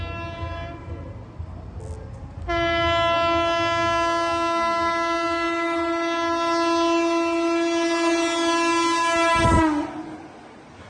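Electric locomotive's horn sounding as the train runs through: a short blast, then a long blast of about seven seconds that drops in pitch as it cuts off. After it comes the rush of the passing coaches.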